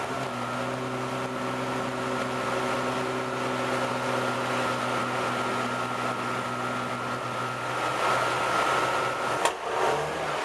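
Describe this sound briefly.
A boat's 350 cubic-inch V8 MerCruiser sterndrive engine running under way, with the rush of wake water and wind.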